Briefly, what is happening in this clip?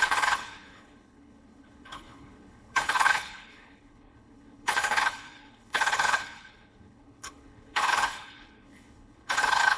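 Steel bearing being drawn off a semi truck power divider's input shaft with a hand-turned jaw puller.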